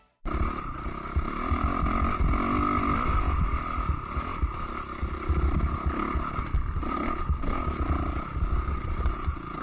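Enduro dirt bike engine running under throttle while riding a rough dirt trail, cutting in suddenly about half a second in. It holds a steady pitch, with irregular low thumps over it.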